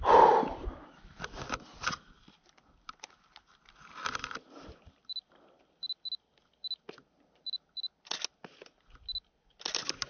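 Canon DSLR camera shutter firing in short bursts of clicks, with short high autofocus-confirmation beeps, some in pairs, between the bursts. A brief loud handling noise comes about half a second in.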